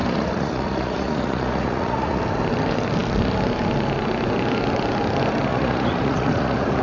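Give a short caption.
Distant jet aircraft noise across an airport: a steady rushing roar with a faint steady tone, from a Boeing 777-200ER rolling out on the runway after landing.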